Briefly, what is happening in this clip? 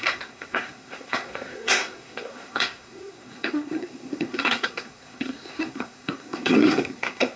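Small metal bolts and an Allen hex key clinking and tapping against the steel mounting plate of an office chair seat as the bolts are fitted, in irregular sharp clicks.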